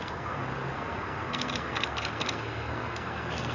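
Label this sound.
camera shutter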